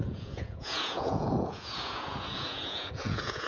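Close rustling and handling noise on a handheld camera's microphone, with a breathy, scraping quality, as a baby is lifted and carried against the holder's shirt.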